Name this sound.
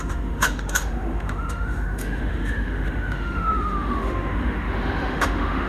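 siren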